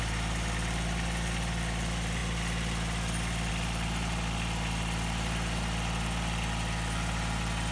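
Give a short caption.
Kubota L3400 compact tractor's three-cylinder diesel engine running steadily.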